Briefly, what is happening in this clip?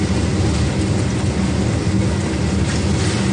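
Food frying in a pan on a gas stove, a steady sizzle over a constant low hum, with a couple of light clicks.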